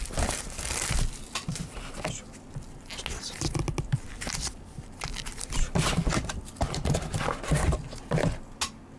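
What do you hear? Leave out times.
Plastic wrap and cardboard packaging of a sealed trading card hobby box being torn open and crinkled by gloved hands, with irregular crackling and a few sharp knocks as the mini boxes inside are handled and set down.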